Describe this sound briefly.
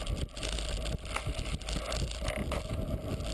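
Cyclocross bike being raced over rough ground, with constant rattling and knocking and a steady rush of wind on the microphone.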